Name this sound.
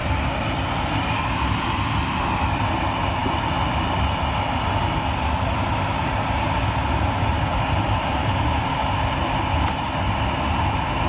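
hum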